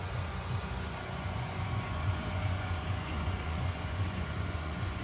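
Food truck generators running with a steady, loud, low engine drone.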